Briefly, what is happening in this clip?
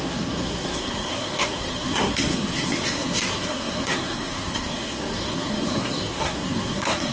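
Sharp, irregular clicks and taps of crocodile-clip test leads being handled, unclipped and clipped onto wires in a plastic ceiling rose.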